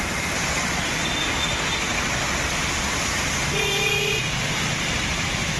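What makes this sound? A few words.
traffic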